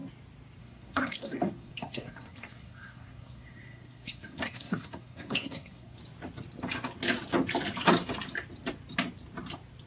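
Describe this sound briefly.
Water poured from a plastic cup trickling, dripping and splashing down the plastic chutes and funnels of a Step2 Waterfall Discovery Wall toy into its basin, in irregular bursts.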